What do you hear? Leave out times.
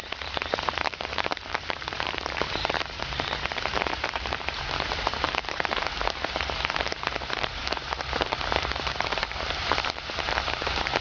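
Steady rain falling while a WDG-4 diesel locomotive approaches, its engine hum growing louder.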